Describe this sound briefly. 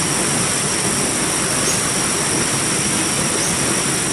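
Steady high-pitched insect chorus.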